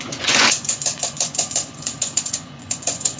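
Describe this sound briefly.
Baking prep sounds: a plastic bag rustling and crinkling while flour is measured out.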